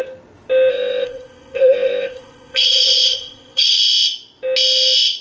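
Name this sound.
fire alarm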